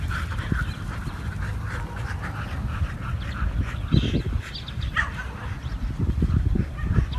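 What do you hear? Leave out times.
Siberian huskies making short yips and whines, in runs of quick repeated calls with a few sharper rising ones, over a steady low rumble.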